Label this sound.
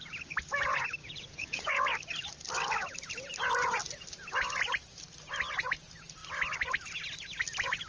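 quail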